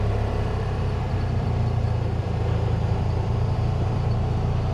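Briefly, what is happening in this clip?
Honda Pioneer 700 side-by-side's single-cylinder engine running while driving, its pitch rising and falling with speed.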